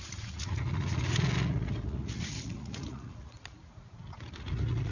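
GMC Jimmy SUV's engine revving under load as it claws up a sandy hill, its wheels spinning and digging into the sand. The engine rises about a second in, drops away past the middle, then revs up again near the end.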